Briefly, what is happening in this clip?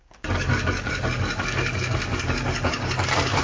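Hard biscuits handled and snapped by hand, with scattered clicks and crackles.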